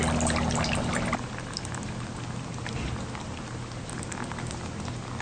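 Dry ice bubbling and fizzing in water in a stainless steel bowl, with soft scattered pops, dropping quieter after about a second and a half.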